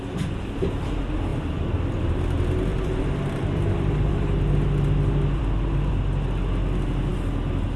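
Interior of a city route bus under way: the engine hum and road noise run steadily, swelling a little through the middle and easing off near the end.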